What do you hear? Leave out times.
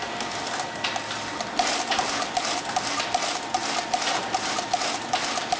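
Automatic glove knitting machine running, its knitting carriage traversing the needle bed with a rapid, even mechanical clatter.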